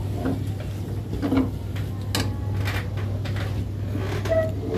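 Metal spoon scraping and knocking against a steel karahi while a crumbly nut-and-coconut laddu mixture is stirred, in scattered clicks and scrapes over a low steady hum.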